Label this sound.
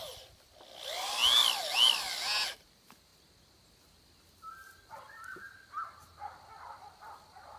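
cordless drill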